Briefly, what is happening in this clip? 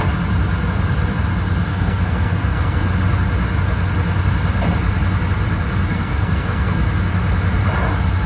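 Hankyu 9300 series electric train with a Toyo IGBT inverter, heard from inside the car while running at a steady speed. A steady low rumble of wheels on rail is broken by a few faint clicks from the track.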